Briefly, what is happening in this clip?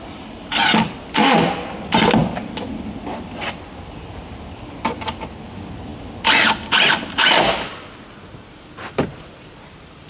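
Cordless drill driving screws into wooden wall sheathing boards in short whirring bursts.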